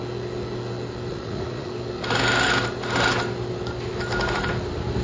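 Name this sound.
sewing machine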